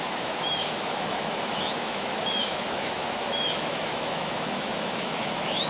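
Steady outdoor background hiss with a bird giving short high chirps every second or so, a couple of them quick upward sweeps.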